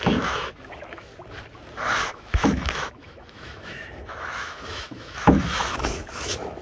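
Canoe paddle strokes: a swish of water with each stroke, about every two to three seconds, each with a short dull knock, the loudest about five and a half seconds in.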